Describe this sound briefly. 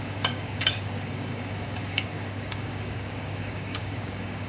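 Metal spoon clinking and scraping on a ceramic plate as rice is scooped up. The clinks are scattered.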